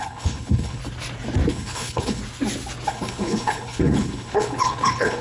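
Three-week-old Australian Labradoodle puppies whimpering and squeaking in many short, high calls. A few dull thumps break in, the loudest about one and a half seconds in and again about four seconds in.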